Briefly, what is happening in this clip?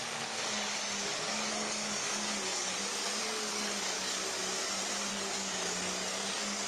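Pro Stock pulling tractor's turbocharged diesel engine running flat out under load as it drags the weight sled down the track: a loud, steady drone whose pitch wavers slightly.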